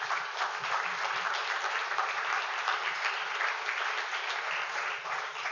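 Audience applauding, a dense steady clapping that eases off near the end.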